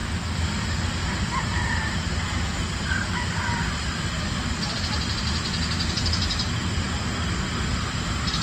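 Dusk outdoor ambience: a steady low rumble, with a distant rooster crowing faintly about two seconds in. A rapid, high-pitched pulsing trill sounds for about a second and a half around five seconds in, and again near the end.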